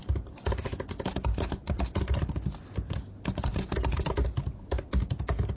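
Keystrokes on a computer keyboard, typed in quick runs of clicks with short pauses between them.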